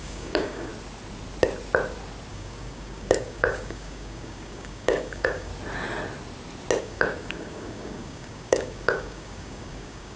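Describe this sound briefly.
Close-miked ASMR 'tk tk' mouth sounds.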